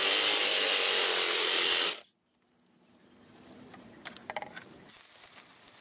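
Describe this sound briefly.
Electric rotary hammer turning a large twist drill through a steel flat bar.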